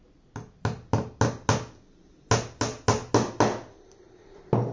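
Small cross-pein pin hammer tapping gimp pins into the softwood bar of a beehive frame. The pins go through the foundation's wire loops to hold the wax foundation in. It comes as two quick runs of about five sharp taps each, then another tap or two near the end.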